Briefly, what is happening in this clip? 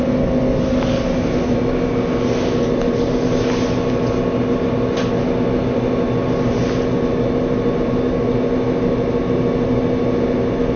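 Steady electric machine hum with several held tones, the kind of drone a lobby's ventilation or a refrigerated vending machine gives off.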